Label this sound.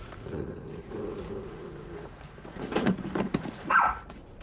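dog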